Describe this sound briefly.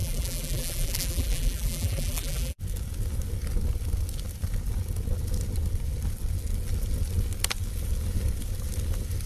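Wood fire burning in a fireplace: a steady low rumble of flames with scattered small crackles and pops.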